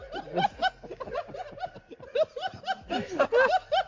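Several men laughing together in short bursts, loudest about three seconds in.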